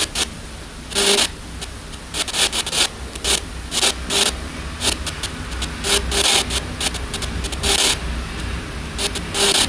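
Irregular short bursts of scratchy, hissing noise over a low steady hum, the loudest about 1.5, 6.5, 7.9 and 9.5 seconds in.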